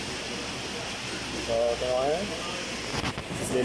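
A man's voice speaking briefly twice over a steady background hiss, with a few quick clicks near the end as the burger's foam takeaway box and plastic bag are handled while the top bun is lifted off.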